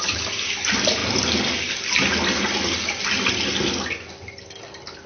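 Water running from a kitchen tap, which shuts off about four seconds in.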